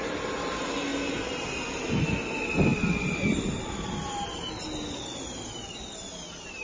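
An electric train running through the station, with several whining tones falling steadily in pitch. A few low knocks come about halfway through, and the noise fades gently toward the end.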